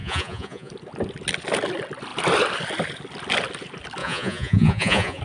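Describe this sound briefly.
Water lapping at a small fishing boat's hull, with irregular knocks and rubs against the boat as a handline is hauled in over the side.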